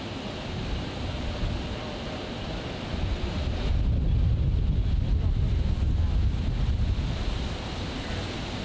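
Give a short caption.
Strong wind buffeting the microphone.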